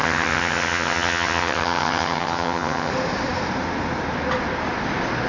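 Steady road traffic noise of cars driving along a city street.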